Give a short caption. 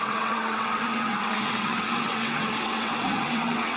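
BMW E36 3 Series sedan doing donuts: tyres squealing without a break as they spin on the asphalt, over the engine held at high revs that rise and fall as the car swings round.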